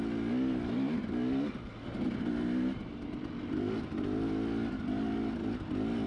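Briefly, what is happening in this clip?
Husqvarna TX300 two-stroke dirt bike engine, heard from on the bike, revving hard and continuously.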